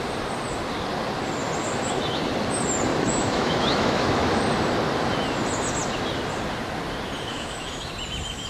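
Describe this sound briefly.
Small birds chirping throughout over the wash of ocean surf.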